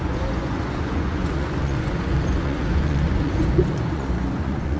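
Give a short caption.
Outdoor background noise.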